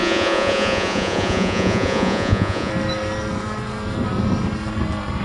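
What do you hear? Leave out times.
Propeller engine of a Zero fighter droning as the plane flies overhead.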